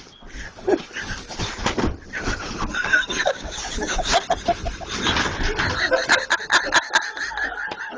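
A dog scrabbling and scuffling inside a fabric play tunnel on carpet, with short yelps and whines among many quick knocks and rustles, and bits of laughter.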